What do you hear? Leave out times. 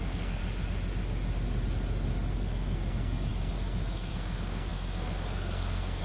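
Volvo FL truck's diesel engine idling steadily with a low, even hum.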